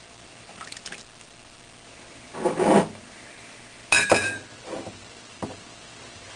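Kitchen containers handled on a countertop: a rubbing scrape about two seconds in, then a sharp clink with a brief ring as the broth-filled grease separator cup is set down, followed by two light knocks.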